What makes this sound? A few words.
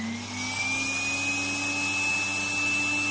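vacuum cleaner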